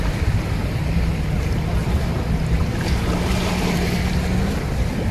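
Small waves washing and lapping on a sandy shore, the wash swelling about two-thirds of the way through, with wind rumbling on the microphone. A faint low hum runs through the middle.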